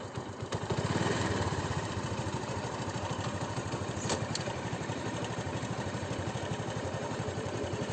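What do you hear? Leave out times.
Hero Honda Passion motorcycle's single-cylinder four-stroke engine catching with a loud burst.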